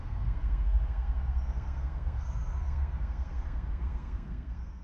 all the mornings of the ... - jun 20 2013 thursday 07:33